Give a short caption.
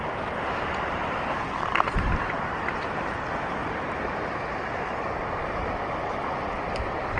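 River water rushing steadily over rock ledges, a constant even hiss.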